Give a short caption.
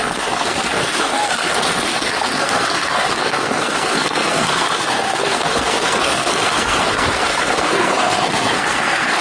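Shallow stream water running steadily over mud and stones.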